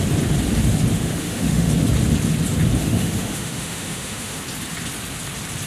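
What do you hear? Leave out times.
Steady heavy rain falling and running off a house.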